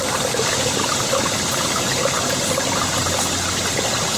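Shallow rocky woodland stream trickling gently, a faint, steady wash of running water.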